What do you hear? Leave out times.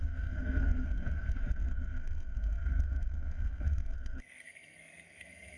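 Nissan Terrano's TD27 2.7-litre turbo-diesel driving hard as the car slides on clay, heard through a side-mounted camera housing with heavy wind rumble.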